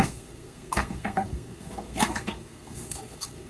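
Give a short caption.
Metal top cover of a Lenovo ThinkCentre M920q tiny PC sliding off the chassis and being lifted away.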